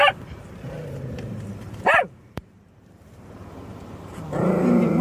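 Dog barking out of an open car window: two short, sharp barks about two seconds apart, then a longer, louder stretch of sound and another bark near the end.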